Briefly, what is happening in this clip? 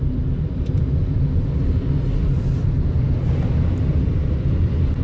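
Lada Granta's engine heard from inside the cabin, a steady drone as the revs climb to about 4,000 rpm. The Jatco JF414E four-speed automatic is held in third gear with overdrive switched off, so it does not shift up into fourth.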